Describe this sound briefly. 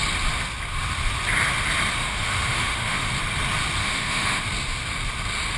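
Wind and rushing water heard through a head-mounted GoPro as a kitesurfer's board skims over choppy sea, a continuous noise with low rumbling buffets. A few sharp thumps stand out.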